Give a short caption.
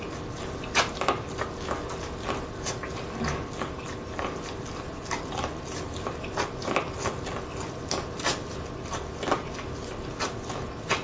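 Close-miked bites into corn on the cob.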